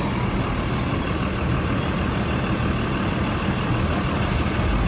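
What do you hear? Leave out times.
Steady city street traffic, with a heavy vehicle such as a truck or bus going by.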